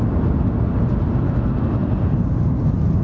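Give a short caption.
Cabin noise inside an N700 series Shinkansen under way: a loud, steady low rumble from the running gear and the air rushing past.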